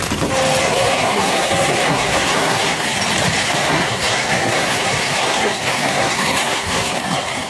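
Heavy hail falling hard: a dense, steady hiss of hailstones pelting the ground and plants, cutting off suddenly at the end.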